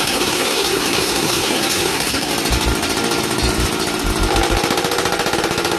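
Weed eater two-stroke engine on a gas-converted Razor mini dirt bike, idling with a fast, even pulsing exhaust note through a long exhaust pipe with a muffler canister held on its end. About four and a half seconds in, the exhaust note changes as the muffler canister comes off the pipe.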